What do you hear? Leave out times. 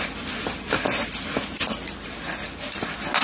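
A hand beating thick, sticky urad dal batter in a ceramic bowl, making a run of short wet slaps and clicks.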